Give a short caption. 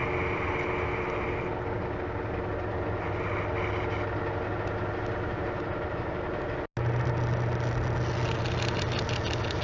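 Metal lathe running with a steady hum, the workpiece spinning in the chuck.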